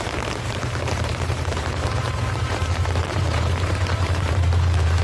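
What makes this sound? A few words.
rain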